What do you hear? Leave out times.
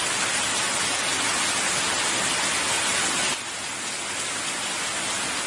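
Steady rain falling, a dense even hiss.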